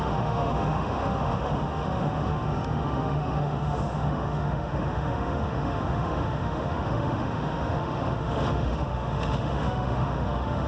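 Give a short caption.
Steady engine drone and road noise heard from inside the cab of a large vehicle cruising along a highway.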